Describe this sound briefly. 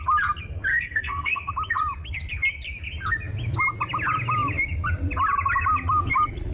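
Yellow-vented bulbuls (trucukan) calling: short, rapid chattering phrases repeated over and over.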